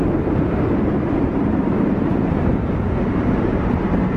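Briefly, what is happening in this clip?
Triumph Street Triple's three-cylinder engine running at steady highway cruising speed. The engine note holds level under a heavy rush of wind and road noise.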